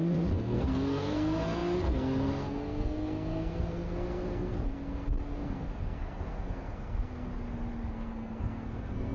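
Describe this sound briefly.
A Porsche sports car's engine heard from inside the cabin, pulling hard through the gears: its pitch climbs and drops back at each gear change, several times.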